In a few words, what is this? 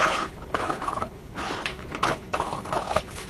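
scissors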